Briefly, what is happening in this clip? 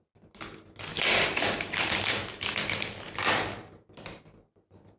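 Clear plastic product boxes being opened and handled.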